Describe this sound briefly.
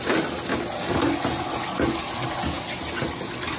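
Bathtub faucet running water into a plastic bucket of bleach-soaked scissors, rinsing them. Several sharp knocks and clinks come as the scissors are stirred against the bucket.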